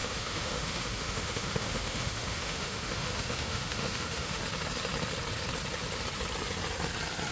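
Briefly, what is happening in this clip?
Small pond fountain running: a dome-shaped jet of water splashing steadily back into the pond, an even continuous splashing.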